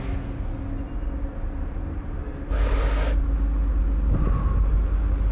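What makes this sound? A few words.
traffic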